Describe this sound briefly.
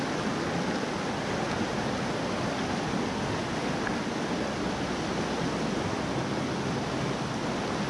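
Rushing water of a mountain river running over rocks, a steady, even noise.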